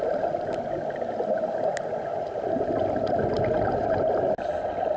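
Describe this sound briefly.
Underwater scuba-dive audio.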